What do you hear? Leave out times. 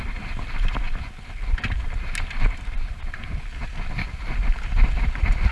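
Mountain bike riding fast down a dirt trail: tyres on loose dirt and gravel and the bike rattling and knocking over bumps, with heavy wind rumbling on the microphone.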